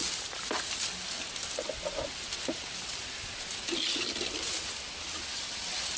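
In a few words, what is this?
metal detector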